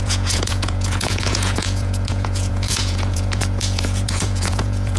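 Crinkling and rustling of the Apple Watch box's documentation pack, a paper and plastic sleeve, being lifted out and handled, with scattered sharp crackles, the loudest about one second and three seconds in. A steady low hum runs underneath.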